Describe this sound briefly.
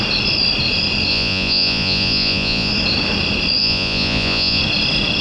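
Steady chorus of night insects: several high droning tones with a fast pulsing trill above them.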